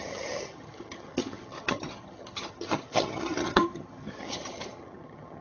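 Rusty iron machine-gun mount being handled and turned over on stone paving: a short rustle, then a run of knocks and clanks of iron from about a half to three and a half seconds in, the loudest near the end of the run, and another rustle about four and a half seconds in.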